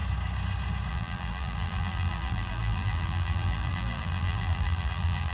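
Small engine of a tracked rice-sack carrier idling steadily, a constant low hum.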